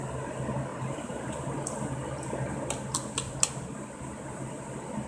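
Person drinking soda from a glass bottle, with a few short clicks from the mouth and bottle, one about two seconds in and several between three and three and a half seconds in, over a steady fan-like room hum.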